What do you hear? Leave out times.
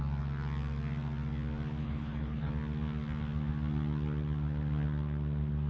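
Pratt & Whitney R-1340 nine-cylinder radial engines and propellers of North American Harvard trainers running at high power for takeoff, a steady drone.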